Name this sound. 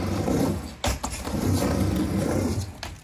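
skateboard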